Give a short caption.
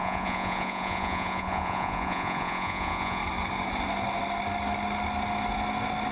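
Sportbike engine running at a steady high rpm with wind and road noise, its pitch dipping or stepping briefly a few times.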